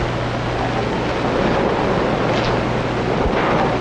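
Steady hiss with a faint low hum from an old film soundtrack, with no other sound of note.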